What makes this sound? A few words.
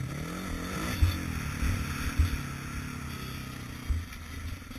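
dirt bike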